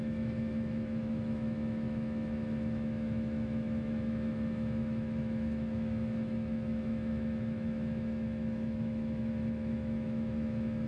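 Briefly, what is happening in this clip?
Cabin noise inside a Boeing 737-800 in its climb: the steady drone of its CFM56-7B turbofan engines over rushing air, with a strong low hum and a fainter higher tone that hold unchanged.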